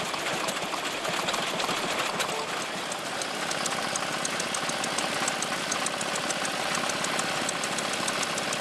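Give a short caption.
An engine running with a fast, even knocking.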